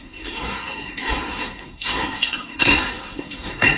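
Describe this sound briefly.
Mouth-full chewing of crunchy Cap'n Crunch Berries cereal in milk.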